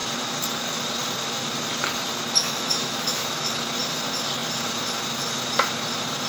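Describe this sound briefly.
Steady mechanical hum.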